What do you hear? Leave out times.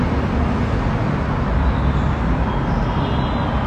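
Steady city street traffic noise: a continuous low rumble and hiss of passing vehicles heard from a balcony above the street.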